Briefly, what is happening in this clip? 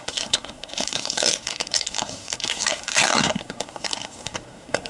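Foil wrapper of a Topps Chrome Sapphire baseball card pack being torn open and crinkled by hand, in several bursts of rustling.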